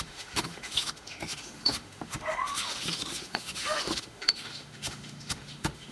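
A pestle pounding and grinding chopped onion, garlic, chili and sugar in a mortar to make a sauce paste: an uneven run of dull knocks, roughly two to three a second.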